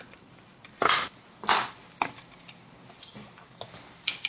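Plastic case of a 1962 NEC NT-625 pocket transistor radio being opened by hand: three sharp plastic clicks and knocks in the first two seconds or so, the loudest about one and a half seconds in, then a few lighter ticks as the case and cover are handled and set down.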